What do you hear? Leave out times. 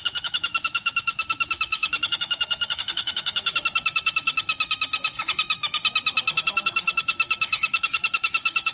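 Oriental dollarbird giving its long, unbroken cackling call, a rapid rattling trill whose pitch wavers slowly.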